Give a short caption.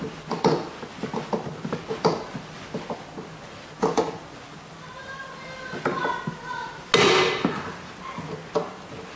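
Small metal clicks and taps as a screw-type wiper-arm puller is fitted and worked on a windscreen wiper arm's mounting stud, scattered irregularly.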